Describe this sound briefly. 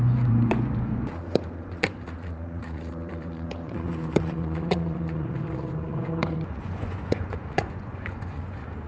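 Sharp, separate knocks and pops from a softball fielding drill, as balls are hit and caught.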